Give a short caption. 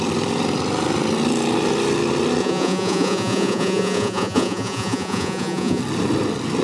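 Several stock V8 car engines revving up and down together, their pitch rising and falling, with a few sharp knocks from cars hitting each other.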